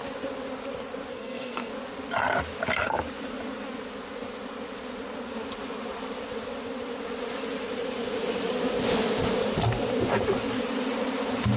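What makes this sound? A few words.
honey bees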